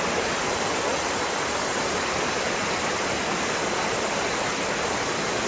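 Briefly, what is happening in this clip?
Na Muang waterfall in heavy flow after recent heavy rain, its water crashing down and rushing over the rocks below: a steady, loud, even rush of falling water.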